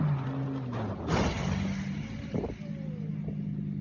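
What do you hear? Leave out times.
Lamborghini Huracán's V10 revving hard up and back down.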